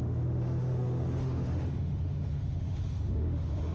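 Off-road 4x4 truck engine running loud and steady, holding an even engine speed.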